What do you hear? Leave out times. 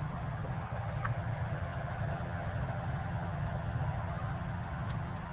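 Steady high-pitched chorus of crickets and other late-summer insects.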